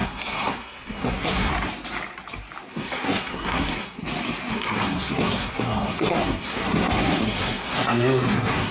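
Rustling and crinkling of plastic wrapping and stiff fabric as a large canvas carry bag is unwrapped and handled, with irregular knocks and bumps. A brief low pitched sound comes near the end.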